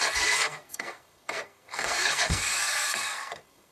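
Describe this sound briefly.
Old 300 quad's electric starter cranking the cold engine in several separate bursts, with short pauses between tries; the engine turns over but does not catch, a hard cold start at about −15 degrees.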